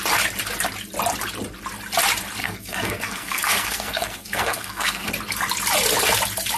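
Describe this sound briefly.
Tap water running onto young radish greens as they are rinsed by hand in a basin.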